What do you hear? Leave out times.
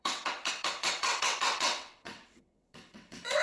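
A chicken clucks in a quick run of about ten clucks.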